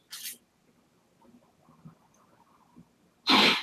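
A quiet room pause with two short breaths from a man at a desk: a faint one just after the start and a sharper, louder one near the end.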